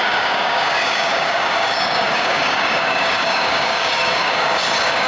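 Norfolk Southern diesel freight locomotive and its train approaching from a distance, a steady rumble that grows slightly louder.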